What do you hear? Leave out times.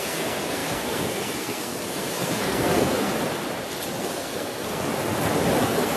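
Sea surf.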